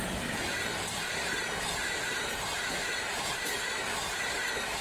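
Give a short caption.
Diesel-hauled passenger train passing close by: the locomotive comes up.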